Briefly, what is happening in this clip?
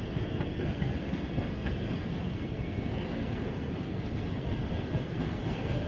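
A freight train's cars, mostly empty open-top stone hoppers, rolling steadily past: continuous rumble of steel wheels on the rails.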